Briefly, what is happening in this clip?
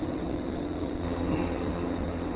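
Night insect chorus: several insects trilling steadily at different high pitches.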